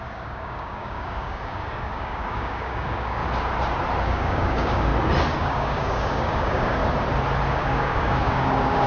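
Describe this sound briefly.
Jet engines of an Airbus A310 (CC-150 Polaris) taxiing.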